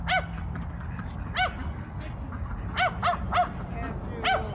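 A dog barking: six short barks, spaced out at first, then a quick run of three about three seconds in.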